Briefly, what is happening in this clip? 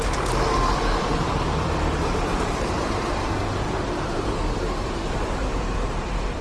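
City street traffic: a motor vehicle's engine running with a steady low rumble over general road noise.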